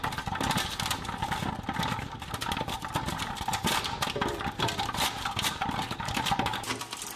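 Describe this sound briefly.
Twin-shaft shredder running with a steady motor whine, its cutter discs cracking and crunching irregularly as they bite into a soft plastic toy ball, with occasional heavier thuds.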